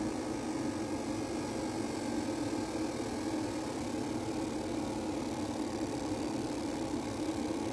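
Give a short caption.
Steady drone of running machinery in a laser-engraving shop: a constant low hum with hiss over it, unchanging in level.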